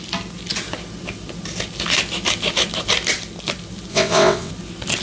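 A padded paper mailer envelope being handled: scattered soft crinkles and small ticks, with two sharper snaps about three and a half and four and a half seconds in.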